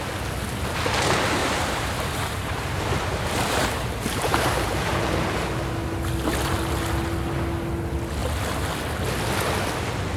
Brooklyn, NY, USA - Coney Island Creek Park 2
Coney Island Creek Park.
Zoom H4n